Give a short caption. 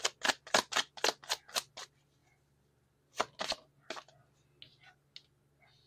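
Tarot cards being shuffled by hand.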